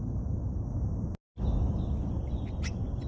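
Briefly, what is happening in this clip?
Wind buffeting the microphone as a steady low rush, with a few faint bird chirps.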